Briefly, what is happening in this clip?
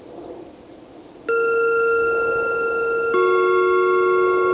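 Soft wind.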